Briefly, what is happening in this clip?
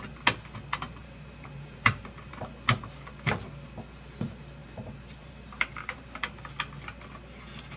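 Irregular sharp plastic clicks and knocks as PCIe x1 riser adapters are pushed and seated one by one into a motherboard's PCIe slots, with handling noise between them.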